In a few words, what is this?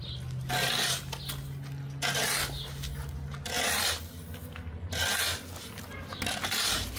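handled objects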